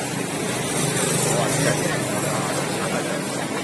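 People talking on a city street over a steady low hum of vehicle traffic. The hum swells briefly about a second in.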